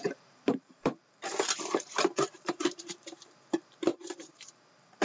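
Crinkling cellophane shrink-wrap and sharp knocks from a 2013-14 Upper Deck The Cup hockey card tin being unwrapped and handled: a string of separate clicks and knocks, with a burst of crackling rustle about one and a half seconds in.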